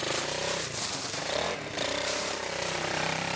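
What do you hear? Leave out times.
A 125cc pit bike's single-cylinder engine with a makeshift exhaust, running and revving as it is ridden along the road, its pitch rising and falling with the throttle.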